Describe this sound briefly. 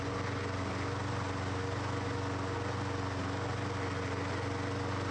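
Briggs & Stratton 6.75 hp single-cylinder four-stroke lawn mower engine running steadily at an even speed on its newly replaced ignition coil.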